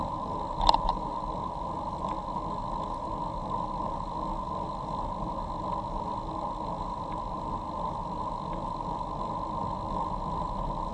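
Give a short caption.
Riding noise from a camera moving with a group of road cyclists: wind rushing over the microphone and tyres on a wet road, steady throughout.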